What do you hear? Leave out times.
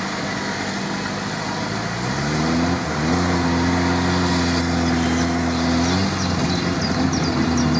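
A 4x4's engine revving hard during a rope recovery of a vehicle stuck in mud.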